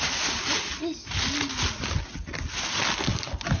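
Thin plastic shopping bags crinkling and rustling as a hand rummages through them, with irregular crackles.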